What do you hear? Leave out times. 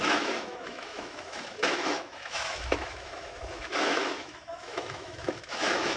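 Handfuls of dry, coarse grey grit scooped up and poured back into a plastic tub, with a rushing, crunchy patter of falling grains each time.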